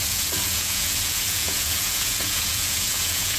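Sliced bitter melon, tomato and onion sizzling as they sauté in a frying pan, with a wooden spatula stirring and knocking against the pan a few times.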